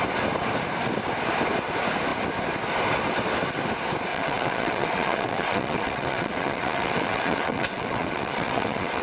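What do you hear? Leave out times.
Passenger train running steadily at speed, heard from an open carriage window: a constant rush of wind and wheel-on-rail noise.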